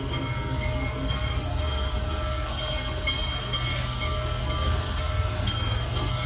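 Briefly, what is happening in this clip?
Union Pacific Big Boy 4014, a 4-8-8-4 articulated steam locomotive, approaching.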